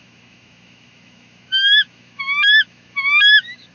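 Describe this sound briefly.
Bald eagle calling.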